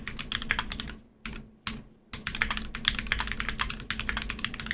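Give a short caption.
Steady fast typing on a Keychron Q5 aluminium-cased mechanical keyboard: a dense stream of key clacks, broken by a few short pauses.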